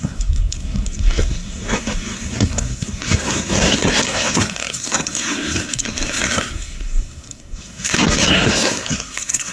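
Close rustling and crinkling of hands handling camping gear, with scattered small clicks and knocks. It pauses briefly near the end, then comes back as louder rustling.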